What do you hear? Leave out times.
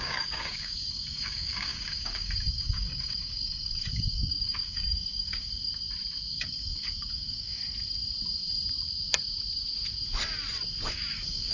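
Insects in mangrove trees keeping up a steady, high-pitched drone, with a low rumble of wind or handling underneath and a few short thumps and clicks.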